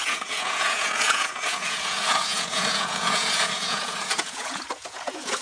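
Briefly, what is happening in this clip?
Hand-cranked ice auger boring through lake ice, a steady grinding scrape of the blades cutting ice.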